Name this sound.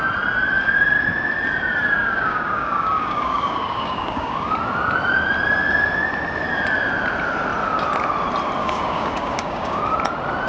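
siren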